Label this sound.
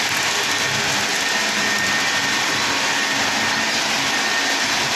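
model train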